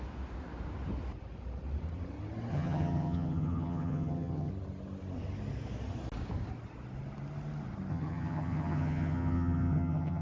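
BMW M2's turbocharged straight-six accelerating hard: its engine note climbs about two seconds in, then holds steady. Later another car's engine note rises gradually, growing louder toward the end.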